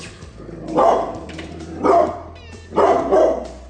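Pit bull barking loudly over and over, one deep bark about every second.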